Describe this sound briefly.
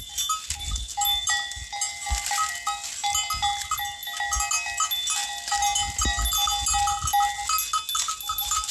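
Goats browsing on leafy cut branches, with leaves and twigs rustling, snapping and clicking as they pull and chew. Low rumbles come in at times, and steady high-pitched chirring runs on and off in the background.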